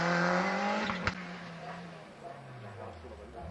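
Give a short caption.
Rally car engines revving hard, climbing in pitch and dropping back again and again as they change gear, as cars including a BMW E30 M3 and a Ford Escort come through one after another.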